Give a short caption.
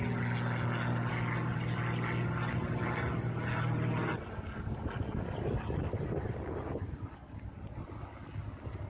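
Light propeller airplane flying overhead.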